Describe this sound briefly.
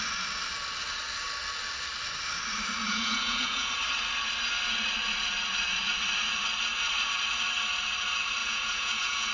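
A zip-line trolley's pulley wheels run along the steel cable.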